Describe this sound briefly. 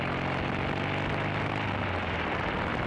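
Triumph Bonneville's parallel-twin engine running under way, heard from on board the bike over a heavy rush of wind and road noise.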